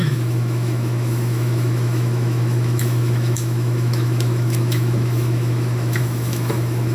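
A loud, steady low mechanical hum, unchanging throughout, with a few small clicks and crackles as pomelo segments are pulled apart and eaten.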